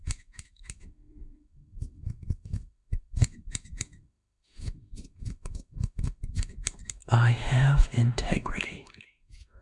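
Scissors snipping close up, the blades closing in irregular runs of quick cuts, with a short pause about halfway through.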